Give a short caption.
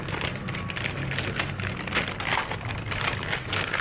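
A paper bakery bag holding a baguette crinkling and rustling as it is handled.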